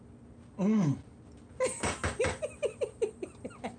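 Laughter: a run of about eight quick, high-pitched 'ha' pulses that fall in pitch, about four a second. About a second in, a short wordless exclamation rises and falls in pitch.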